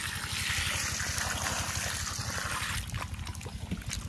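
Water poured out of a bucket over fish in a woven basket, splashing and running onto the ground for about three seconds, followed by a few sharp clicks and taps. A low rhythmic throb runs underneath.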